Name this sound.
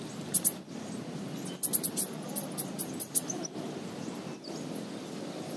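bird call lure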